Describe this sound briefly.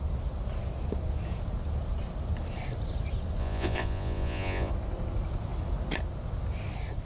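Kitchen knife cutting through raw peeled potatoes and knocking on a wooden chopping board.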